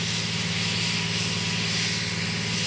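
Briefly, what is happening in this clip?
Bell AH-1W Super Cobra attack helicopter starting up. First comes a high turbine whine that slowly rises in pitch.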